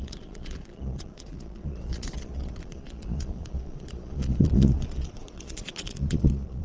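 Hands peeling open and handling a fishing lure's small card-and-plastic packet right at a chest-mounted camera's microphone: a run of small crackles and clicks, with a few dull low bumps from handling about halfway through and near the end.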